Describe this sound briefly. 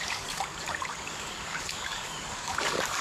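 Floodwater trickling with small scattered splashes.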